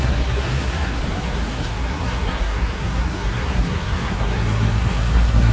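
Steady rain hiss with a low rumble of thunder underneath, the rumble easing off mid-way and swelling louder again near the end.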